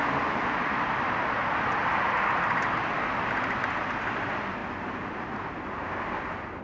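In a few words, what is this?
background noise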